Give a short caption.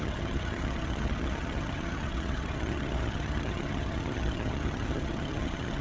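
Exhaust of a Volvo 740's B230K 2.3-litre carburetted four-cylinder, run without a catalytic converter and heard at the tailpipe.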